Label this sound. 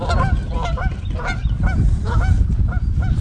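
birds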